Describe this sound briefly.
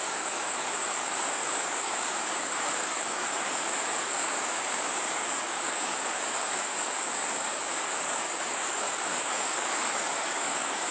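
Shallow mountain stream rushing over granite rocks and small rapids, a steady wash of water noise with a constant high hiss above it.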